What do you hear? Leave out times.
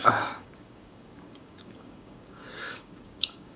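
Close-miked chewing and biting of yong tau foo (fish balls, tofu and greens in sauce).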